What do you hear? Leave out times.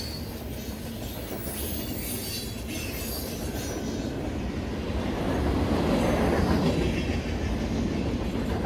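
Union Pacific manifest freight train's cars rolling past close by: a steady rumble and clatter of steel wheels on the rails that swells and eases as the cars go by, with a few brief high wheel squeals.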